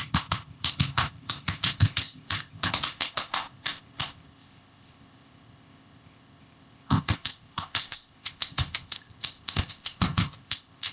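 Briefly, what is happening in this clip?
LEGO-style plastic building bricks clicking and snapping together in quick rhythmic runs of sharp clicks, edited into a beat.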